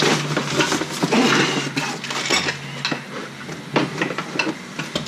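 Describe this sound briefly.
Parts and packing being handled and lifted out of a cardboard box: irregular rustling with hard clinks and clatters of small parts.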